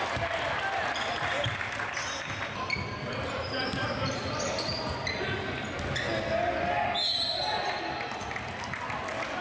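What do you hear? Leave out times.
Live sound of a basketball game in a gym: a basketball bouncing on the hardwood court under indistinct players' and spectators' voices echoing in the hall. A few short high-pitched squeaks come through at times.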